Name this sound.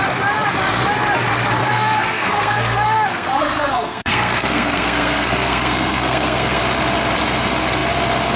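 tractor engine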